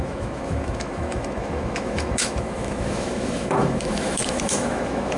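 Allen wrench clinking against the intake manifold bolts of a Harley-Davidson Evolution engine as they are loosened: scattered light metal clicks, a sharper clink about three and a half seconds in, and a few more near the end.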